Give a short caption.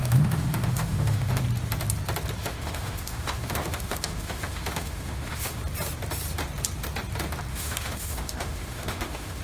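Light rain or water dripping on wet pavement: scattered small irregular ticks of drops over a steady outdoor hiss.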